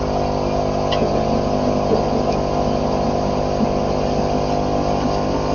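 Maddox 12-volt portable air compressor running steadily, a hum with a fast even pulse, pumping air through its hose and quick-connect chuck into a tire. The sound cuts off suddenly near the end.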